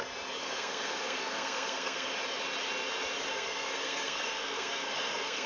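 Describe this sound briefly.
Electric hand mixer running steadily, its two wire beaters whipping cold cream and powdered sugar into chantilly cream in a stainless-steel bowl.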